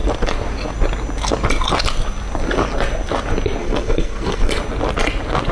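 Close-miked chewing and biting of a pan-fried bun with a golden fried crust. The chewing is a dense, irregular run of small sharp clicks and crunches.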